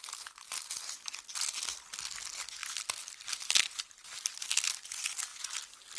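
Fingers rubbing and breaking apart a dried sunflower head to loosen the seeds: a dry, irregular crackling and rustling made of many small clicks, with a louder crackle about halfway through.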